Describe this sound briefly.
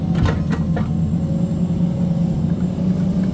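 Log truck's diesel engine running steadily, powering the hydraulic log loader as its grapple boom swings over the logs.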